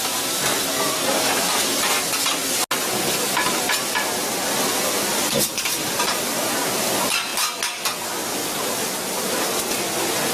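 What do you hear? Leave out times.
Fried rice and noodles sizzling on a hot iron griddle, with steel spatulas scraping and clacking against the plate as the food is tossed.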